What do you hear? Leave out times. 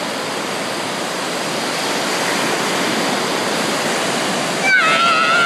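Ocean surf washing steadily on the beach.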